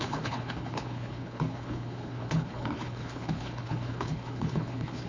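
Spoon stirring slime in a plastic tub, scraping and tapping the sides in irregular small clicks, with one louder knock about two and a half seconds in. A steady low hum from an electric fan runs underneath.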